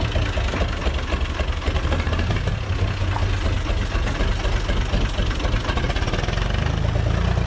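UTB 445 tractor's three-cylinder diesel engine running at low revs as the tractor moves off slowly, a rapid low clatter of firing pulses. Near the end the engine note steadies and fills out a little.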